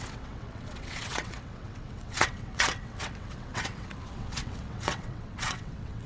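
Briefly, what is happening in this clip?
Green coconut husk being torn off by hand: the fibrous husk gives sharp, irregular cracks and snaps as it splits.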